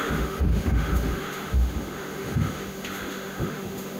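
Four or so soft low thumps, roughly a second apart, over a faint steady hum: handling noise from a handheld phone camera being moved.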